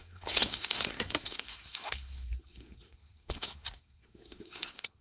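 A freshly caught sepat (gourami) flapping and thrashing on the line, a rapid flutter that is loudest from about half a second to one and a half seconds in, followed by a few scattered clicks and rustles as the fish is handled into a mesh keep net.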